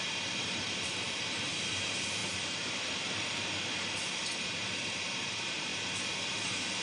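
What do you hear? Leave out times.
Roof-tile production line machinery running: a steady mechanical drone with a high whine.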